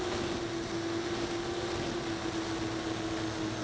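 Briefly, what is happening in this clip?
Onboard sound of a 5-inch FPV quadcopter in flight, heard from the camera on the drone.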